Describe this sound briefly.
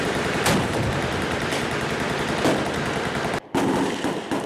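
Automatic gunfire from machine guns on a firing line: rapid, overlapping bursts of sharp shots.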